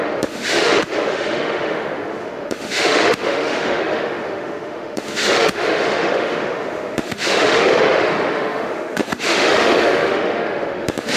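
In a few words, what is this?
fireworks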